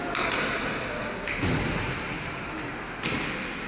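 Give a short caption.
Ice hockey sticks and puck cracking against the ice and the boards.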